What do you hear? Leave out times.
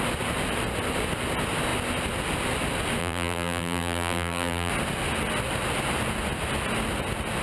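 Offshore go-fast powerboat running at speed: a loud, steady rush of wind and water with engine drone underneath.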